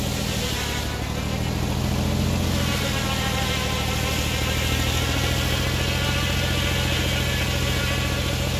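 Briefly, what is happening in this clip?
Engine-driven circular sawmill running steadily while its large blade cuts a log and the carriage moves.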